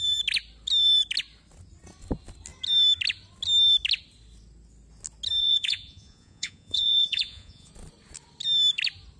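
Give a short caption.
Red-headed prenjak (tailorbird) calling hard and fast.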